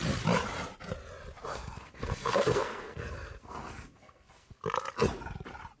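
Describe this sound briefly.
Leopard calling.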